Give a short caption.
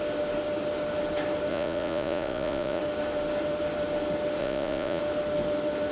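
Electric motor and gear drive of a shaper-mounted vertical lathe attachment starting up after a click.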